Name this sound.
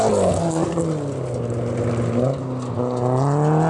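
rally car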